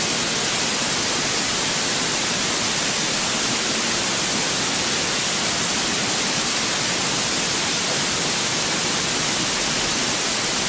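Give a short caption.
Steady, even hiss, brightest in the treble, with nothing else standing out.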